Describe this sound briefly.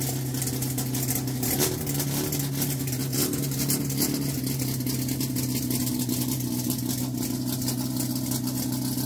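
Car engine running at a steady, held speed.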